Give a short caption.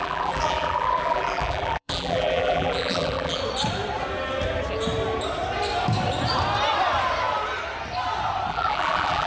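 Basketball game in a gymnasium: a ball bouncing on the hardwood court amid a steady hubbub of crowd and player voices, echoing in the large hall.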